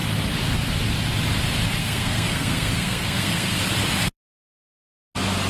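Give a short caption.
Steady rushing water noise of vehicles driving through floodwater, over a low steady engine hum.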